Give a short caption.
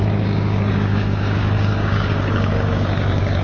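Cessna 140's propeller-driven flat-four engine running as the plane comes in low and lands.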